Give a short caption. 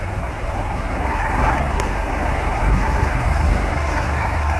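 Eicher 485 tractor's three-cylinder diesel engine running steadily while towing a tine cultivator.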